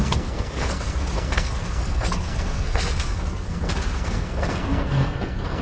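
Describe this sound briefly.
Passenger train running on the rails: a steady low rumble with frequent clicks and clatter from the wheels.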